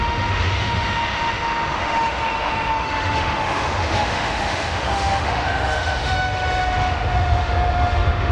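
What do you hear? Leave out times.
Boeing 777-300ER's GE90-115B turbofans at takeoff thrust as the jet rolls past, a whining tone over the roar falling slowly in pitch as it goes by and deep rumble building as it passes closest.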